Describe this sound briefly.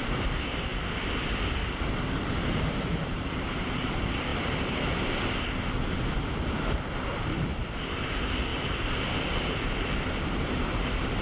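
Jet ski running steadily at speed: an even engine drone mixed with the rush of water churned into its wake.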